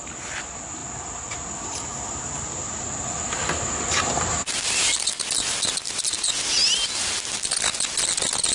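Hands working the corrugated plastic wire loom and wire ends of a mass airflow sensor pigtail: a run of scratchy rustles and clicks that starts about halfway in. Before that there is only a steady high insect buzz.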